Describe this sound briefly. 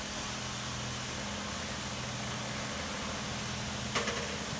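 Tunnel car wash spraying a car.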